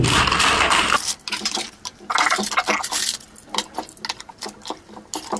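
Irregular hard-plastic clicks, knocks and scrapes as swivel caster wheels are pressed into the plastic base of a wet-and-dry vacuum cleaner.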